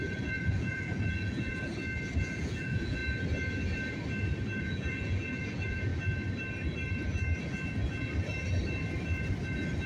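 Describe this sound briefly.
Freight cars of a Union Pacific train rolling past: a steady low rumble with clatter of wheels on rail joints, and over it a steady high-pitched squeal of wheels on the curve.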